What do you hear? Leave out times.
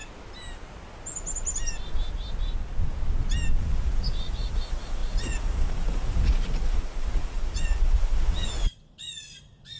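Small birds chirping over and over in short, quick notes.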